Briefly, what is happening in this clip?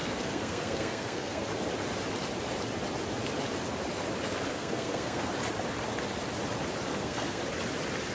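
Wild, rain-swollen stream pouring over rock in a small waterfall: a loud, steady rush of churning whitewater.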